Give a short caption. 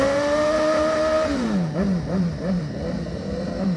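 Harley-Davidson V-twin motorcycle engines running loud.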